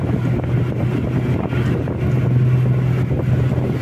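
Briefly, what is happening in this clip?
Bus engine running with a steady low hum under road rumble and wind noise from riding in the moving bus.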